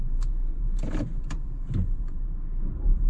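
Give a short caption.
Cabin sound of a Renault Arkana's 1.3-litre turbocharged four-cylinder petrol engine running at a standstill, a steady low hum.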